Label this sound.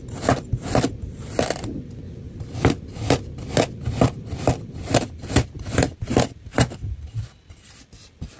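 knife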